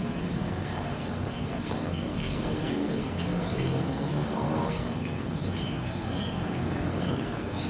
Soundscapes > Urban
250822 2937 PH Calm morning in a Filipino suburb
Calm morning in a Filipino suburb. I made this recording during a calm morning, from the terrace of a house located at Santa Monica Heights, which is a costal residential area near Calapan city (oriental Mindoro, Philippines). One can hear cicadas, roosters and dogs barking in the distance, birds chirping, some distant traffic, and few human activities in the surroundings. Recorded in August 2025 with an Olympus LS-P4 and a Rode Stereo videomic X (SVMX). Fade in/out applied in Audacity.
chirping, day, barking, traffic, morning, dogs, general-noise